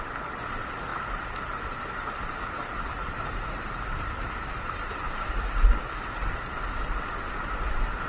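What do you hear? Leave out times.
Shallow creek water running over rocks in a riffle: a steady rushing, with a few brief low thumps on the microphone.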